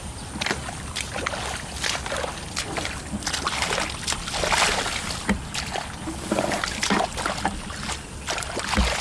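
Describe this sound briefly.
Plastic bucket bailing muddy water out of a shallow ditch.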